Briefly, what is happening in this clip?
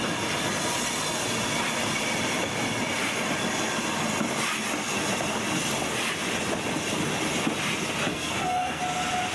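Model trains running on a layout's track.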